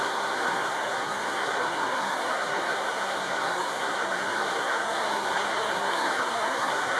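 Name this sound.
server fans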